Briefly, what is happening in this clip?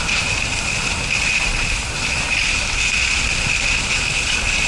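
Skis sliding over snow on a steady downhill run: a continuous hiss, with wind rumbling on the camera's microphone.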